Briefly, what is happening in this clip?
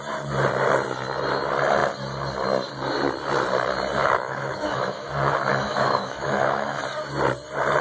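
Radio-controlled helicopter flying aerobatics: its motor and main rotor run continuously, with the blade noise surging and falling away again and again as it is thrown through flips and turns.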